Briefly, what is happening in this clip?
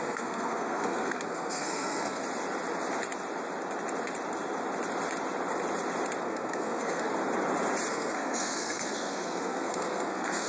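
Concrete spun pile cage welding machine welding wire onto the steel cage as it turns: a steady, hissing crackle of welding with machine noise, and a few faint clicks.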